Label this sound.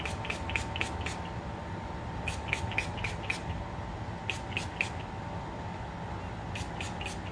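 spray bottle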